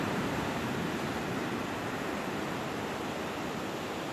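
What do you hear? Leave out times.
Sea surf breaking and washing up a sandy beach.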